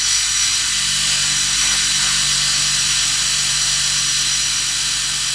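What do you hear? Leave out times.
UTMA P20 CNC profile grinder running.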